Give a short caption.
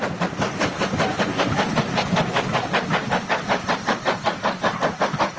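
Ivatt Class 2MT 2-6-2 tank steam locomotive 41241 working a train, its exhaust beating in rapid, even chuffs with steam hiss. The beats fade steadily as the engine pulls away.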